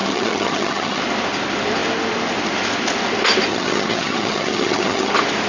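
Steady outdoor background hiss, with one sharp click a little past halfway.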